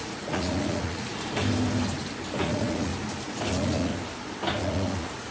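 Whirlpool top-loading washing machine in its wash cycle: the motor turns the pulsator one way and then the other about once a second, each stroke starting with a click and running as a low hum, with water churning in the tub.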